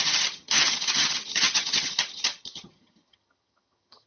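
Fireworks crackling in a dense, rapid run of sharp pops, which thins to a few scattered pops and stops about three seconds in.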